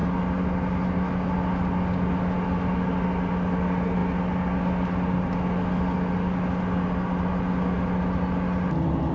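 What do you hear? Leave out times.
Steady drone of a diesel multiple-unit train heard from inside the carriage while it runs along, with held low engine tones and running noise.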